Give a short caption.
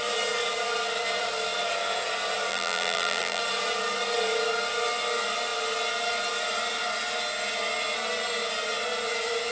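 Racing quadcopter's four Emax MT2204 2300 kV brushless motors spinning Gemfan 5x3 three-blade props, hovering and flying with a steady buzzing whine whose pitch wavers only slightly.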